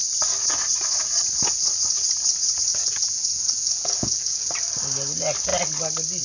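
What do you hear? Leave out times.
Insects chirring in a steady, high drone, with scattered knocks and splashes as a steel bowl scoops live catfish and water in a plastic tub.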